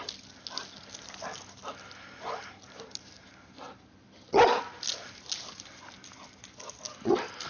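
A Xoloitzcuintli (Mexican hairless dog) giving a series of short yips, with a loud bark about four seconds in and another bark near the end.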